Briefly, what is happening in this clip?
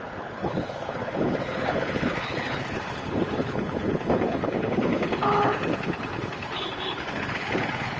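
Street traffic: motor vehicles running and passing steadily, with short horn toots now and then.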